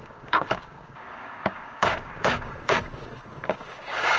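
Claw hammer striking the handle of a flathead screwdriver, driving its blade around the edge of the pressed-on metal boot housing of a Porsche 944 Turbo CV joint to knock it off the bearing: a series of sharp knocks, about five loud ones and two lighter ones at an uneven pace, then a brief rustle near the end.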